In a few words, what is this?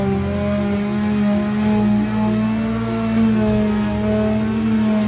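sander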